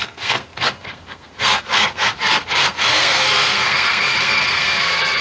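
Cordless drill driving a 1.5-inch hole saw into a pine board: short bursts of cutting for the first three seconds, then the drill runs steadily with a whine that drops in pitch once, about a second later.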